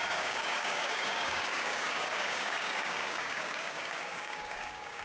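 Audience applause, a dense, even clapping that slowly fades out.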